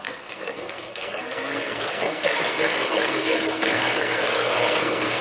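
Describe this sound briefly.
Electric hand mixer running, its beaters whisking eggs and brown sugar in a plastic bowl.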